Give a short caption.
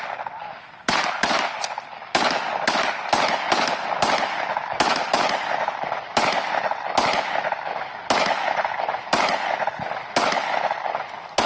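Handgun fire from several shooters on a firing line.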